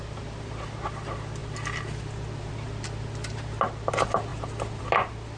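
A few light clicks and taps from handling a spinning reel and a grease brush while greasing the pinion gear, the loudest about four and a half seconds in, over a low steady hum.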